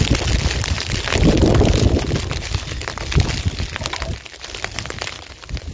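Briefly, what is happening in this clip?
Footsteps crunching on dry, stony dirt, many short scuffs and crunches.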